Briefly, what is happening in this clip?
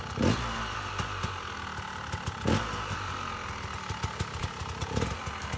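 A dirt bike engine revving up and down again and again as the rider works the bike over a log on a steep slope.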